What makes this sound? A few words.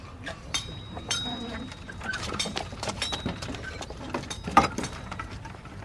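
metal clinking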